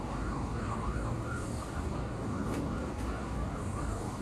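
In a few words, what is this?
siren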